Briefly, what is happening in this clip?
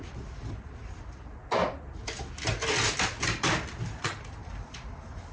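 Satin black vinyl wrap film being pulled and worked by hand over a car's trunk lid, giving irregular crackles, snaps and rubs.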